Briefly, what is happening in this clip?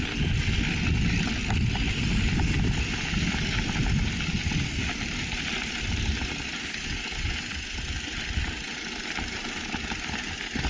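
Wind buffeting the microphone of a camera riding along on a mountain bike.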